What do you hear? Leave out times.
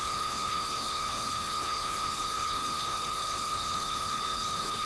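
Brushless motors and propellers of a 3.5-inch FPV quadcopter whining steadily in flight, picked up by its onboard camera, over a hiss of rushing air.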